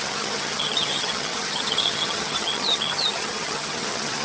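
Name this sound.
waterfall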